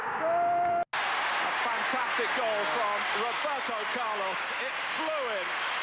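Televised football match audio: a held, steady voice note that cuts off abruptly about a second in. After the cut come continuous stadium crowd noise and a commentator's voice.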